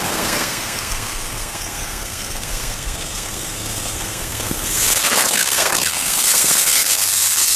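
Two PyroArt Admiral winged 'bird' spinner fireworks burning: a hiss that swells about four and a half seconds in into a loud spraying hiss as they lift off, then dies away shortly before the end. Both ignite and fly properly.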